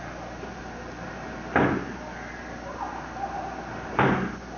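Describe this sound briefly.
Roundhouse kicks landing on a handheld strike pad.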